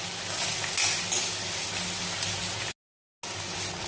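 Onions and ginger-garlic-green chilli paste sizzling in hot oil in a metal karahi while being stirred. A metal spatula clicks against the pan twice about a second in. The sound drops out abruptly for half a second near the three-second mark.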